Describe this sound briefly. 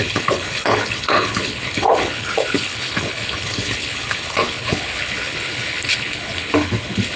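Chopped garlic sizzling as it is sautéed in a metal wok of hot pork-chop drippings, with a metal spoon scraping and clinking against the wok as it is stirred.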